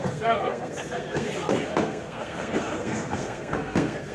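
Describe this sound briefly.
Spectators shouting at a boxing match, with several sharp thuds from the ring.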